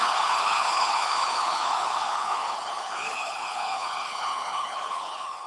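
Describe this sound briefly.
A club crowd cheering and whooping, with scattered yells over the roar.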